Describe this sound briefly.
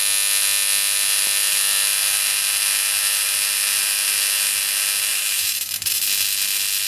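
High-voltage discharges arcing through magnesium shavings: a steady high-pitched sizzling hiss with a lower electric buzz that fades in and out.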